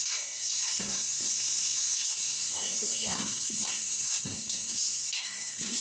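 Sliced onion and garlic sizzling in hot oil in a metal wok, stirred with a metal utensil that scrapes and clinks against the pan again and again.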